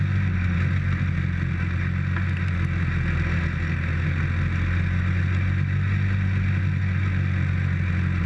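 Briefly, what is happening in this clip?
Dirt-track race car's engine running hard at speed, heard from inside the cockpit.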